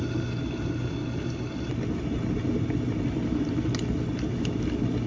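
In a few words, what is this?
vehicle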